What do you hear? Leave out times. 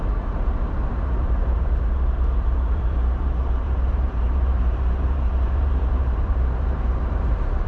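Car driving, heard from inside the cabin: steady low engine drone and tyre rumble, even throughout.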